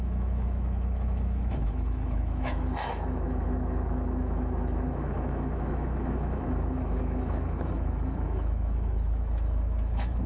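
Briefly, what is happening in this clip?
An M939A2 five-ton military truck's turbo-diesel engine pulling under load.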